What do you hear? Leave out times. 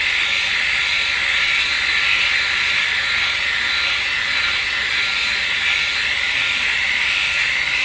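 Flawless Legs electric hair remover running steadily against the skin of a leg: a continuous high hiss with a faint steady whine.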